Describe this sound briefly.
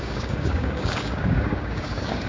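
Small wooden rowing boat on a river: water sloshing against the hull with a couple of short splashes, over a steady low wind rumble on the microphone.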